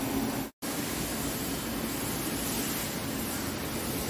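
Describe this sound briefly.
Heavy CNC lathe turning alloy cast steel: steady machining noise with a held hum.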